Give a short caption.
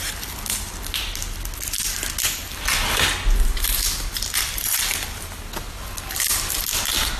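Shell of a large red shrimp crackling and snapping as it is peeled apart by hand: irregular sharp clicks, bunched in short runs.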